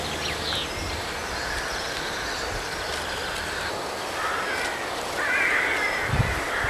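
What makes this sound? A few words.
crow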